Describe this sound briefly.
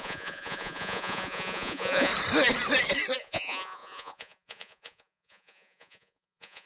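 Rapid clatter of typing on keyboards.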